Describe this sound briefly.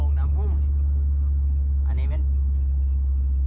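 Steady low drone of a Toyota van's engine and tyres heard from inside the moving cabin, with short bursts of voices over it.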